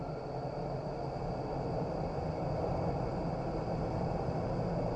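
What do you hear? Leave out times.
Indoor vertical wind tunnel running.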